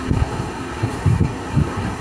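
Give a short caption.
Scissors snipping now and then at a fabric bag lining and its threads, amid scattered clicks, scrapes and rustles of hands handling a crocheted bag.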